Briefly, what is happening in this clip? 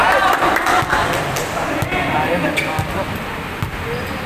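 Basketballs bouncing on a wooden gym floor during play, in repeated short knocks.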